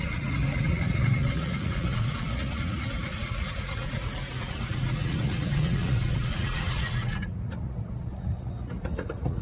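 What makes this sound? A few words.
ice shaver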